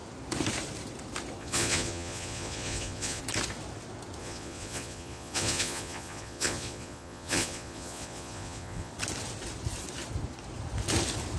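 Knife blade cutting and shaving along a green hazel shoot, trimming it for an arrow shaft: about eight short, sharp scraping strokes at irregular intervals, the loudest a little under three and a half seconds in.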